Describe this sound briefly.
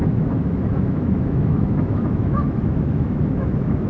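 A flock of mallards on the water, with only a few faint quacks, over a steady low rumble.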